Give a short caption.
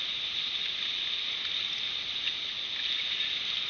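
Whitewater river rapids churning around a kayak: a steady hiss of rushing water with little bass and a few short splashes from paddle strokes.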